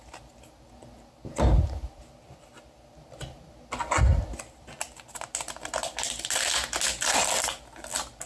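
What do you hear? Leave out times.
Yu-Gi-Oh! foil booster packs being torn open and crinkled, with cards handled between.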